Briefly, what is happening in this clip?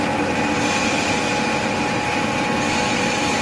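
Bandsaw mill running: its motor, V-belt drive and blade wheels turning with a steady hum and a whine of several tones.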